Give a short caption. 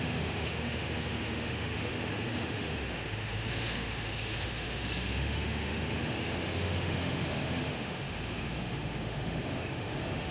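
JCB wheel loader's diesel engine working hard, its pitch rising and falling as the machine drives and lifts a bucket of crushed stone.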